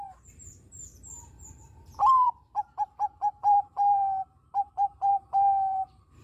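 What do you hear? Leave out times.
Bangkok-line zebra dove (perkutut) cooing.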